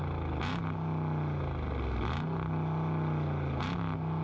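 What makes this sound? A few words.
car exhaust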